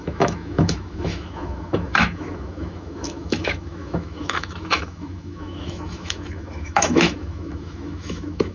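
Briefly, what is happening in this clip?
Sharp clicks and knocks of a round metal tin of erasers being handled, its lid taken off and put back on, over a low steady hum.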